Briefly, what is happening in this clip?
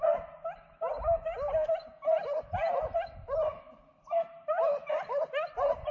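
A pack of rabbit hounds baying on a running rabbit's trail, their voices overlapping in a rapid, steady run of yelps.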